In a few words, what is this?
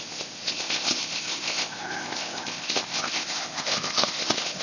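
bedding rustling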